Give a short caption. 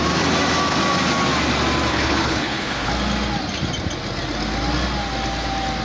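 XCMG LW300KN wheel loader's diesel engine running under load, its pitch rising and falling again and again as the machine works.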